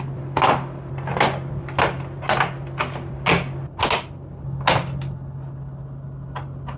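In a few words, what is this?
LEGO bricks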